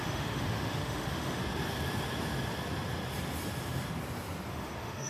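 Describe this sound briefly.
MBTA Green Line Type 9 light-rail train running into an underground station platform.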